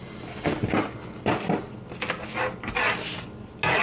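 Clear plastic bag crinkling and rustling as it is handled: a few sharp crackles, then a longer, louder rustle near the end.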